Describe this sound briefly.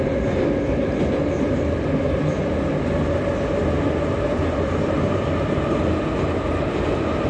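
Inside a St Petersburg metro car of type 81-540.2 accelerating away from the station into the tunnel.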